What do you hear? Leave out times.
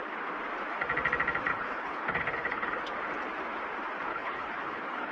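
Steady heavy rain falling.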